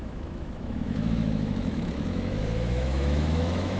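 Car engine pulling away and accelerating, its pitch slowly rising from about a second in over a low steady rumble.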